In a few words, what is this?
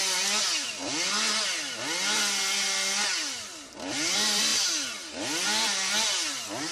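chainsaw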